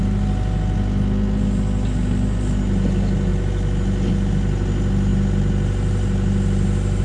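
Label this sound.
excavator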